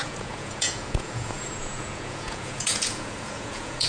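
Steel spoon beating thick semolina batter in a glass bowl, clinking sharply against the glass about four times.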